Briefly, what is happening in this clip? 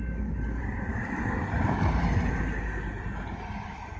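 Cars pass over a grade crossing.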